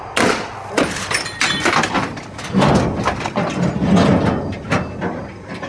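Irregular knocks and clatters of scrap being shifted and handled in a metal dumpster, with rustling in between.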